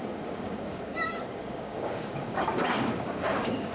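Old diesel locomotives and railroad cars rolling slowly past on the rails, wheels rumbling steadily, with a brief high squeal about a second in and louder clattering from the wheels and running gear a little past halfway.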